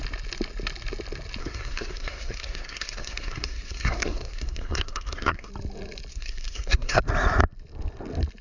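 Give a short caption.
Underwater sound from a camera held below the surface: a steady wash of water noise with dense fine crackling.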